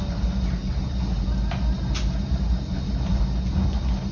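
Cable-hauled Great Orme tramcar running along its rails: a steady low rumble, with one sharp click about two seconds in.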